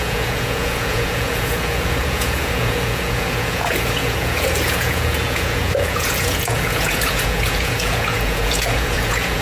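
Hot liquid soap base being poured from a steel bowl into a basin of liquid soap and scraped out with a spatula: faint trickling and dribbling, with two light knocks about six and six and a half seconds in.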